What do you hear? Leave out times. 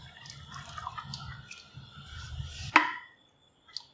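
Simmering sambar bubbling and popping in a pan while thick cooked dal is poured in with soft wet plops.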